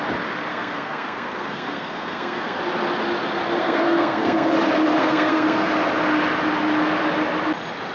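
Road traffic from a slow-moving queue of cars and minibuses, a steady noise with one vehicle's engine drone building from about two and a half seconds in, peaking near the middle as it passes close, then fading. The noise drops suddenly near the end.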